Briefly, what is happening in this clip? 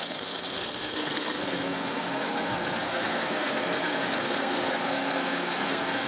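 Milling machine cutting a helical groove in a metal workpiece turned by a dividing head, the table fed by hand: steady machining noise from the motor and the cutter in the metal.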